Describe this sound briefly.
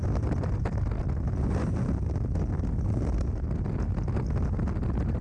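Freefall wind buffeting a skydiver's camera microphone: a loud, steady, low rumbling rush.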